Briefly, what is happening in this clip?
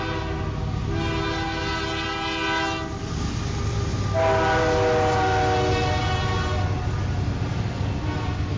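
Diesel freight train approaching with a low rumble.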